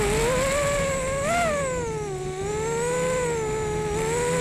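Rooster 230 FPV quadcopter's motors and propellers whining, the pitch rising and falling with the throttle: a brief rise about one and a half seconds in, a dip to its lowest about halfway through, then levelling out.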